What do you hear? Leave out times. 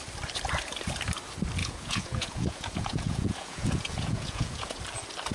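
Pigs crunching and chomping windfall apples.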